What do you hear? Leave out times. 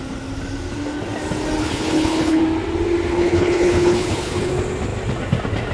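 Tobu 10000 series electric train pulling away, its DC compound traction motors whining in several tones that climb slowly in pitch as it gathers speed, over wheel and running rumble.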